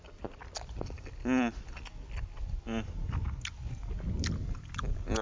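A man tasting food, with a few short wordless murmurs about one and a half and two and a half seconds in and again near the end, and scattered mouth clicks, over low wind noise on the microphone.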